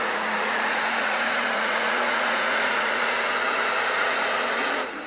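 Pro Stock pulling tractor's turbocharged diesel engine at full throttle under load, dragging the weight sled, holding a steady pitch. About five seconds in, the engine backs off and winds down as the pull ends.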